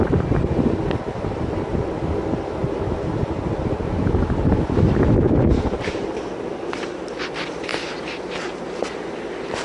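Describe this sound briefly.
Casablanca Zephyr ceiling fan running steadily.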